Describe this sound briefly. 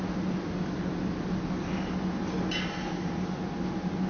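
A steady hum in the gym runs throughout.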